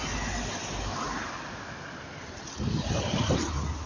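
Irisbus Citelis city bus passing close by and pulling away, its diesel engine and tyre noise fading. Near the end comes a louder stretch of low rumbling.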